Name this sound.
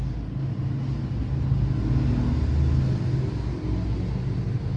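machine hum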